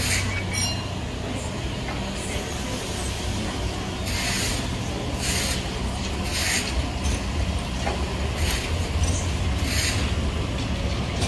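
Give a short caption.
Sydney Trains electric double-deck train running with a steady low rumble, broken by a series of short hisses.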